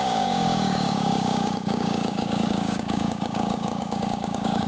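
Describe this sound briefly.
Stihl 070 two-stroke chainsaw idling.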